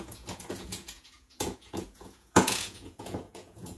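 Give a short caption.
A screwdriver backing the case screws out of an Apple Disk II floppy drive's metal cover: scraping and grinding while a screw turns, broken by sharp clicks and knocks as the driver bit seats and the tools are handled.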